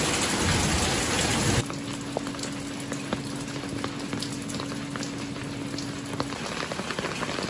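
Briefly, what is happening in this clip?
Heavy rain pattering steadily on leaves and foliage.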